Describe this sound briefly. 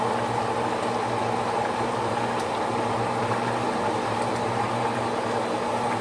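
Pot of yellow rice in water on the stove at a steady boil, bubbling with scattered small pops, over a steady low hum.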